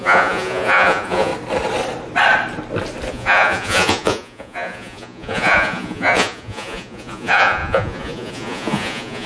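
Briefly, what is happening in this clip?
A dog barking repeatedly: about a dozen short barks with pauses between, and a few sharp clicks among them.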